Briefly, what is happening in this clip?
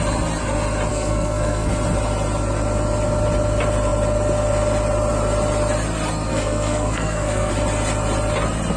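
JCB 3DX backhoe loader's diesel engine running steadily under load as the backhoe digs soil and lifts a full bucket, with a steady whine over the engine note and occasional knocks from the bucket and arm.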